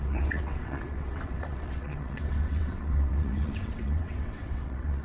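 Plastic fork picking at chicken over rice in an aluminium foil tray, making scattered small clicks and scrapes, with quiet chewing.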